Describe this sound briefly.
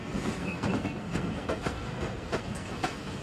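A train's coaches running steadily along the rails: a continuous rumble with a rapid clatter of wheels clicking over the rail joints.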